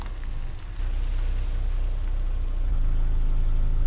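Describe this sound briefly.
A compact SUV's engine running at low speed as the car reverses into a parking spot close by, a steady low rumble that grows louder as it nears.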